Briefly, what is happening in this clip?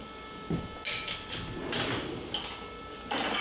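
Kitchen clatter.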